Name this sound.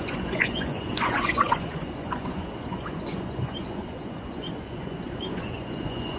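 river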